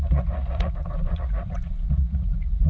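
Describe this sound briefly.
Muffled underwater sound from a submerged action camera: a steady low rumble of moving river water with scattered clicks and knocks.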